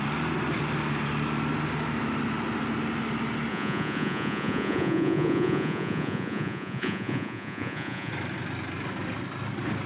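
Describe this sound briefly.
Diesel engines of a JCB 3DX backhoe loader and a farm tractor running.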